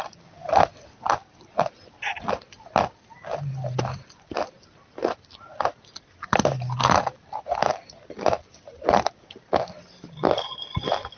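Close-miked chewing of chicken momos: a steady run of short wet mouth clicks and smacks, about two a second.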